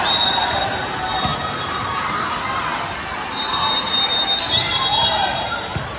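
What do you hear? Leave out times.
Indoor volleyball play: the ball being struck and bouncing, short sneaker squeaks on the court, and spectators talking and calling out in a large, reverberant hall.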